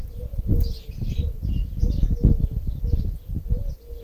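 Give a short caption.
Small birds chirping in a garden, with gusts of wind rumbling on the microphone.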